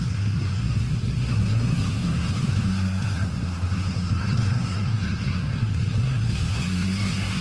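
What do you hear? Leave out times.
ATV (quad bike) engine running close by under load, its revs rising and falling several times, with a steady hiss over it.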